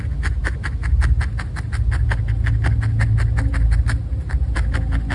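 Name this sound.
felting needle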